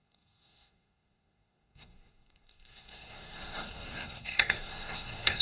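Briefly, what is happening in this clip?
Old sugar grinder's mechanism turning, with continuous gear rattling and many sharp clicks.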